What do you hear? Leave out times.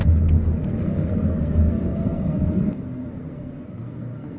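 Toyota Voxy minivan moving slowly, heard inside the cabin.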